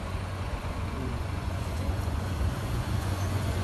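Intercity bus diesel engine running steadily at low revs, a deep even drone.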